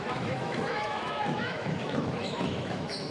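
Basketball being dribbled on a hardwood court, a scatter of bounces under the low murmur of players' and courtside voices in a large hall.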